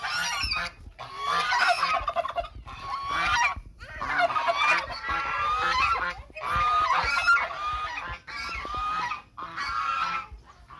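A flock of white domestic waterfowl calling together in loud, overlapping bursts of about a second each, with only brief gaps between them.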